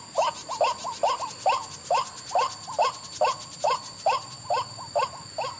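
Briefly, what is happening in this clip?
White-breasted waterhen calls played from a bird-trapping lure speaker.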